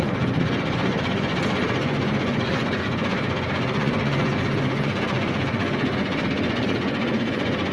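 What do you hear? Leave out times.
An engine running steadily at an even speed, with no revving and no breaks.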